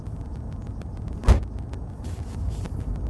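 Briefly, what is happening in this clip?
Steady low rumble.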